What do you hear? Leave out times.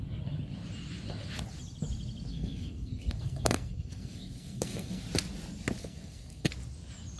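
Outdoor lakeside ambience.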